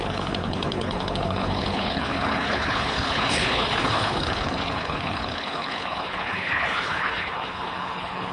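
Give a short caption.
Small two-stroke Mofa moped engine running steadily as it rides along.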